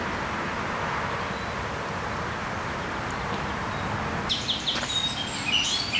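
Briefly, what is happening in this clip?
Outdoor ambience with a steady hiss.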